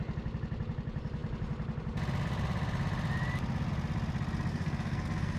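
Go-kart engines idling with a steady, rapid putter, the karts stopped in the pit lane.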